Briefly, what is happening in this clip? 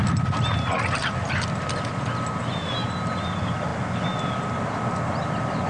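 Two dogs playing rough together.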